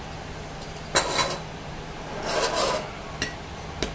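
Metal spoon scraping and tapping against small glass bowls as thick ginger-garlic paste is scooped out and added to curd: two longer scrapes and several sharp clicks.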